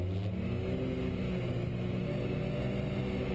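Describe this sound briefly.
Rallycross car's engine heard from onboard, loud throughout.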